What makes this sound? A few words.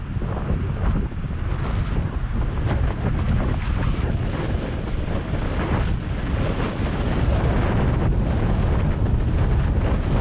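wind noise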